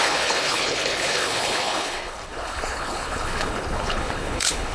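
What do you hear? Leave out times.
Shoreline ambience of surf and wind.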